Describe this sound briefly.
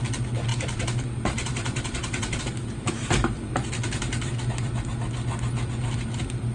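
Eraser rubbing on a painted canvas to remove graphite pencil lines: fast, light scratchy back-and-forth strokes.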